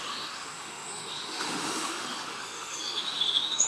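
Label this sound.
birds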